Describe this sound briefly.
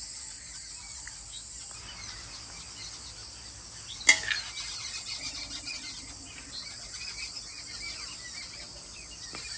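Steady, high-pitched chorus of insects chirring in the background.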